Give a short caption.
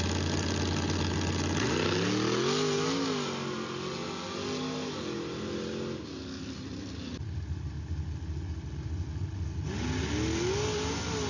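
Pickup truck engines revving and accelerating hard off the line down a dirt drag strip. The pitch climbs and falls again through several short passes, with abrupt jumps in the sound between them.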